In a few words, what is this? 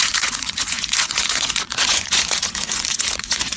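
plastic wrapper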